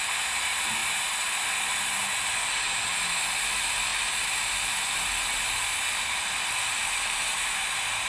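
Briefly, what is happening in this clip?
Steady, loud FM radio static hiss from an e-book reader's built-in FM radio tuned to 101.8 MHz, with no station audio coming through.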